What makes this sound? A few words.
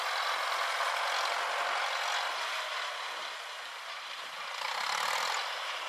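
tractor engine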